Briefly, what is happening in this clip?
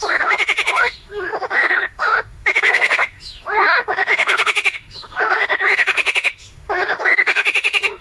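Two or more frogs calling in a pond.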